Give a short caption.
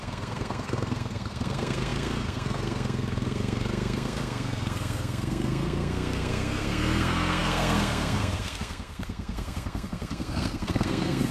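ATV engine revving unevenly as the quad churns through swamp water and mud, easing off briefly a couple of times.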